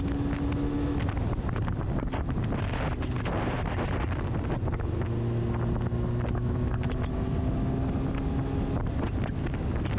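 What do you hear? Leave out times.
Kawasaki ZX-9R's inline-four engine cruising at steady revs, with gusts of wind buffeting the helmet microphone.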